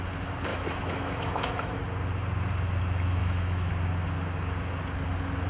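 A motor running steadily in the background with a low, even hum that swells a little in the middle, and a couple of faint clicks about a half and one and a half seconds in.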